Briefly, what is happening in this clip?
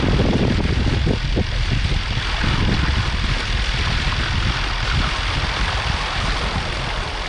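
Motor cruiser's engine running steadily while underway, with a low drone and the hiss of water and air.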